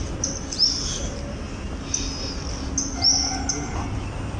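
Birds chirping: several short, high chirps at irregular intervals, the loudest about three seconds in, over faint background hum.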